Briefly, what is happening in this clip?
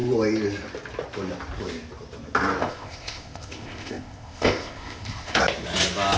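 Indistinct talking in a small kitchen.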